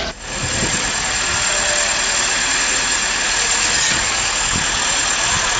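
Kobelco SK200 hydraulic excavator's diesel engine running steadily, with a thin high whine over it.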